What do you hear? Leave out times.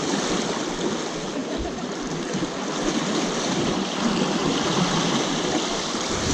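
Sea surf washing against the rocky shore, a steady wash of water.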